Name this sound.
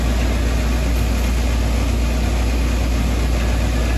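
machinery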